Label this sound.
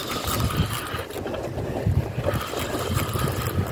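fishing reel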